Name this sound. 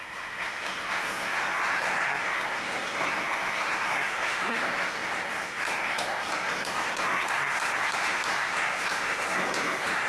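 applause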